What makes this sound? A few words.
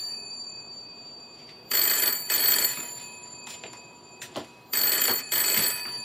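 telephone bell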